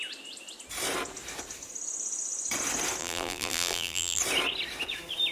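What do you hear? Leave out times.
Small hand trowel scraping and digging in damp sand in short, irregular strokes, with birds chirping and an insect's steady high buzz behind it.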